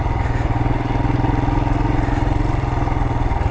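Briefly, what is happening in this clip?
Adventure motorcycle engine pulling in first gear through deep sand.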